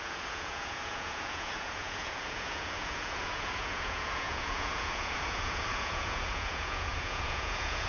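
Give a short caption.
Airbus A330-343 jetliner with Rolls-Royce Trent 700 engines on its takeoff roll at full thrust.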